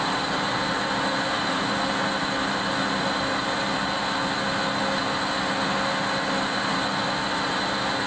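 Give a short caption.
Citizen A20 VII Swiss-type CNC lathe cutting a thread with its thread-whirling attachment, coolant spraying over the work: a steady hiss with a high whine.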